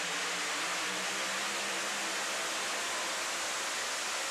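Modified 4x4 pulling truck's engine running hard and loud at steady high revs under load as it drags the weight-transfer sled down the track.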